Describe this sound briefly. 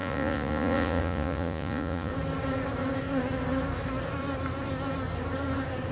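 Honey bees humming around an opened hive: the steady buzz of many bees in flight, even and unbroken throughout.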